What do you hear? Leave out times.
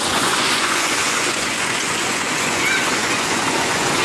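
A heavy jet of water pouring into a water tank, a loud steady rush, with children splashing and wading in the churned water right beside it.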